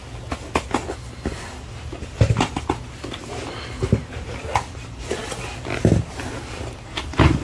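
Irregular soft hand pats with a few dull thumps. A crawling baby slaps at an inflatable water play mat, and a grown-up's hand pats the baby's bottom.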